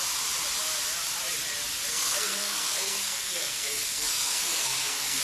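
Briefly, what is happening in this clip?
High-pressure spray wand jetting water onto a wet wool rug, a steady hiss that runs on without break.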